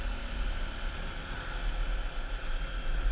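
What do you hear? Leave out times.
A vehicle's engine running steadily under wind buffeting the microphone, as on a moving vehicle.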